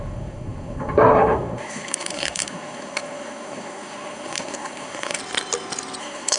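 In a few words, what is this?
metal clinks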